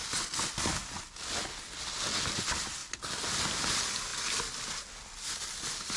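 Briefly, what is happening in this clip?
Rummaging through bags and trash in a dumpster: continuous rustling and crinkling with scattered knocks and clatters.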